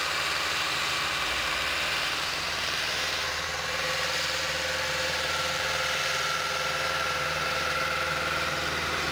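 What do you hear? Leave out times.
Ursus C-360 tractor's diesel engine running steadily under heavy load, pulling two loaded trailers. It grows a little louder as the tractor approaches and passes close by.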